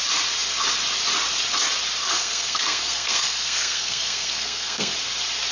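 Hand pepper mill grinding in short bursts about twice a second for the first three and a half seconds, over a faint steady sizzle of diced chicken thighs frying in a skillet. A single light knock near the end.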